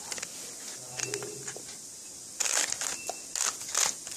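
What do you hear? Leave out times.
Plastic 3x3 Rubik's cube being turned quickly by hand.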